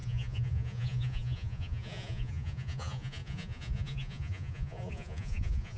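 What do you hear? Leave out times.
Young ducklings feeding and drinking, with short chirps and clicks.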